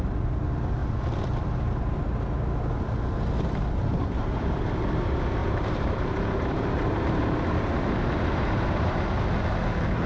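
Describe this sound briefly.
Motorcycle engine running steadily while riding: a continuous low drone whose pitch shifts slightly as the throttle changes.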